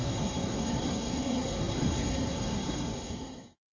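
A drill running at full speed: a steady high whine over a rushing noise, fading out about three and a half seconds in.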